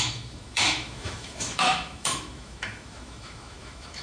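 Sharp metallic clicks from a torque wrench and socket being worked on cylinder head nuts. There are four clicks in the first two and a half seconds, spaced unevenly, the first the loudest, then a fainter one.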